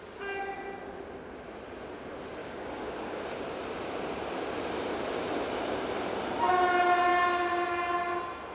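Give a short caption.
Freight train hauled by two DB class 298 diesel-hydraulic locomotives approaching across a steel rail bridge, its running noise building steadily.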